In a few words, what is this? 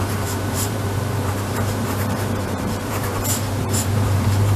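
pen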